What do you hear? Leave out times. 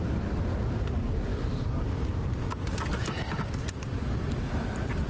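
Loud rumble of wind buffeting the microphone over the wash of surf on the shore.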